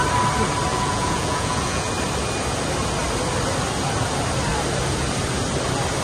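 Steady rushing hiss of spray and mist pouring from the Rain Vortex indoor waterfall.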